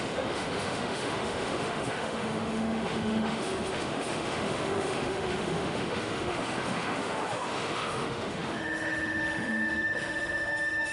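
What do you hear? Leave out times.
Freight cars of a Wheeling & Lake Erie train rolling past close by: a continuous rumble and clatter of steel wheels on the rails. Wheels squeal as the train takes the junction.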